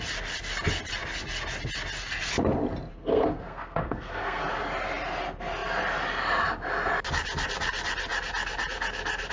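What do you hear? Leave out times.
Metal parts of an old hand plane knock and clack as it is handled and taken apart on a wooden bench. Between the knocks come long runs of rapid back-and-forth scraping and rubbing as the rusty parts are cleaned and the plane iron is worked on an oiled sharpening stone.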